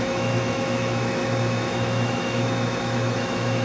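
Mori Seiki NLX2500SY/700 CNC lathe running under power: a steady machine hum and whine with a low drone that pulses about twice a second.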